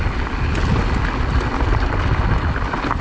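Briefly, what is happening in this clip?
Wind roaring on an action camera's microphone while a mountain bike descends fast over loose, bumpy dirt, with tyre rumble and many short knocks and rattles from the bike.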